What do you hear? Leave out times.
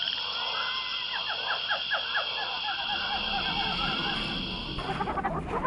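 Outdoor animal ambience: a steady high drone of calls with a quick run of repeated chirps.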